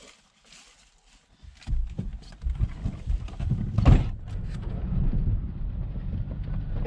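Truck driving on a dirt woods road, its cab filled with engine and road rumble that sets in about one and a half seconds in. There is a loud thump or bump about halfway through.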